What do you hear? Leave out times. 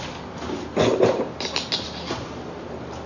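Plastic packets rustling and crinkling as they are handled, with small clicks.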